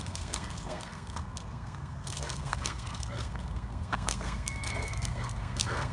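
Rottweiler's small sounds: scattered clicks and knocks, with a brief high whine about four and a half seconds in.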